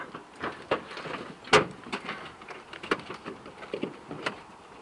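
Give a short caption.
Irregular knocks and clunks from the metal hull and roof hatches of an OT-90 armoured personnel carrier as people climb in through the hatches, with boots and gear striking the armour.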